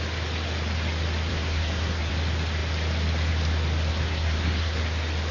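Steady, even background hiss with a low hum underneath and no distinct events: forest ambience.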